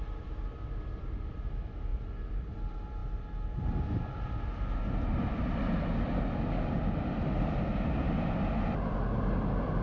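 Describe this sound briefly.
Car ferry's engines running as it comes in to the berth: a steady low rumble with a faint steady hum above it. The sound shifts abruptly a few times.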